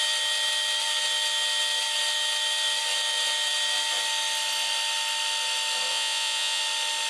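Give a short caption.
Drill press running a 21/64-inch twist drill through a threaded leadscrew to cut a cross hole, with a steady whine of many fixed tones.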